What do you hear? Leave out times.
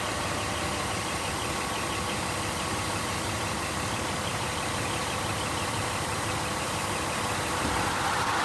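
Scania P380 tipper truck's five-cylinder diesel running steadily at idle while driving the hydraulic pump to raise the tipper body, with faint steady tones over the engine.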